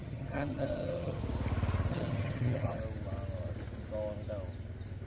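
A motorcycle engine running off-screen, its rapid low pulsing growing louder to a peak around two seconds in and then slowly fading.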